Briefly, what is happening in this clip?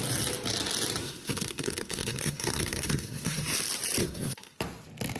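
Packaging of a delivery box being torn open by hand: a dense run of tearing, crinkling and scraping.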